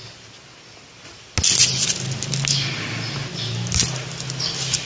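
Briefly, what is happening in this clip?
Handling noises as food items are picked up from a shelf: a few sharp clicks and knocks.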